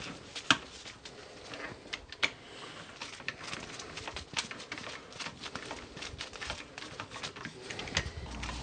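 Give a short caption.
Irregular light metallic clicks and taps of steel nuts and a socket tool being worked onto the studs of a Stuart P10b steam engine's cylinder cover.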